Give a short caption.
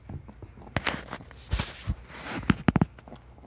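Small dog licking a person's face in short, irregular strokes.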